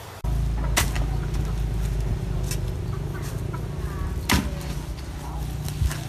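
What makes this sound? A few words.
hoe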